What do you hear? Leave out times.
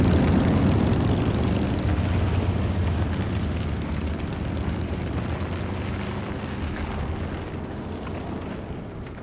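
Car engines start and pull away.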